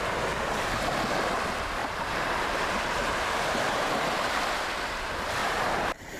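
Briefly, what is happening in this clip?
Sea surf breaking and washing up a sandy beach, with wind buffeting the microphone.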